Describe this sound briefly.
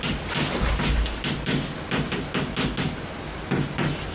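Chalk writing on a blackboard.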